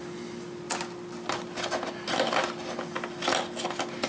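Spare figure hands being pried out of a moulded plastic accessory tray by fingers: scattered small plastic clicks and rustles, five or so irregular ones, the busiest about two and a half and three and a half seconds in.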